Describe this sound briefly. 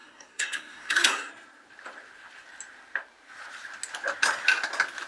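Steel rebar mesh being handled.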